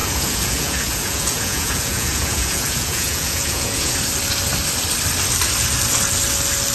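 Thick-cut bacon frying in a pan, a steady sizzling hiss, with one sharp click at the start.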